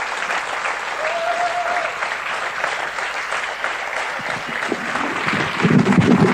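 Audience applauding in a hall at the end of a talk. The clapping gets louder about six seconds in, then cuts off at the end.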